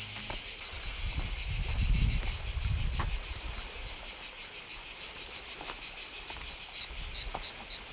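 Cicadas buzzing steadily and shrilly in the pines, the buzz turning into a rapid pulsing in the second half. Wind rumbles on the microphone for a second or so early on.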